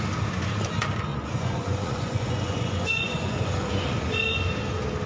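Steady low background rumble, with faint high tones about three and four and a half seconds in.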